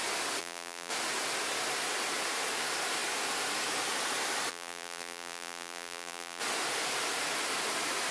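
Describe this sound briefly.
Water cascading down a stepped stone dam spillway into a pool, making a constant, even rush.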